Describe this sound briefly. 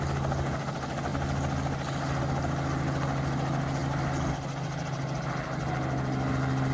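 Light helicopter landing and idling on its skids, rotor and engine running with a steady low beat.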